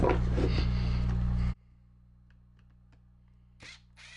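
Plastic chainsaw housing handled and turned over with clicks and knocks over a steady low hum, which cuts off suddenly a little under two seconds in. Near the end a cordless driver whirs briefly, backing out a screw of the motor's brush holder.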